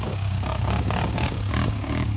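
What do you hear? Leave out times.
Honda 400EX ATV's single-cylinder four-stroke engine revving hard and easing off again and again as it is ridden in wheelies.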